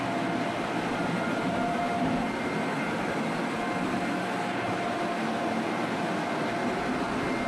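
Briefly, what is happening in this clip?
Electric floor sander screening a hardwood floor, its motor running steadily with a faint whine that comes and goes.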